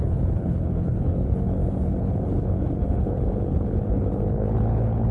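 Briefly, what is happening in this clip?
Yamaha Aerox 155 scooter's single-cylinder engine and CVT running at road speed, easing off as the scooter slows from about 70 to 60 km/h, with a steady low rumble of road noise.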